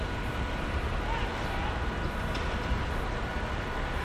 recorded with Hookie Audio Bluetooth binaural microphones, You hear construction work, street noise etc and sometimes the characteristic short horn blows from taxi drivers for getting attention of customers.
Rev Michael Scott Street, Windhoek, Namibia, 1 May 2019